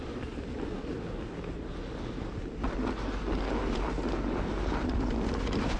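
Wind buffeting the microphone in a steady low rumble. It grows louder about three seconds in, with irregular crackling over it.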